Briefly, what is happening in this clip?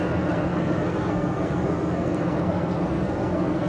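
A yakatabune's engine runs steadily as the boat cruises, making a low, even drone.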